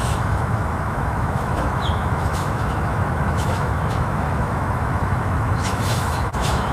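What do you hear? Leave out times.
Steady low outdoor background rumble.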